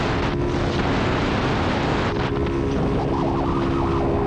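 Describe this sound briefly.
Motorcycle engine running at a steady cruise with wind buffeting the microphone. Gusts of wind noise swell several times and briefly drown the engine note.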